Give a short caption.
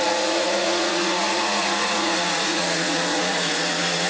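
Modified Chevrolet 4x4 pulling truck's engine running at high revs under full load as it drags a weight-transfer sled.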